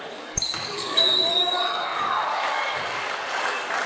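Basketball game play in a gym: a ball bouncing on the court with a sharp thud about half a second in, a high steady tone lasting about a second, and voices from the players and crowd.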